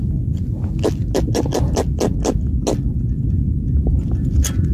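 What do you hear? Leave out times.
Metal fishing pliers and a lip-grip clicking and rattling against a lure's hooks as the lure is worked out of a trevally's mouth: sharp irregular clicks in several quick runs. A low steady rumble lies underneath.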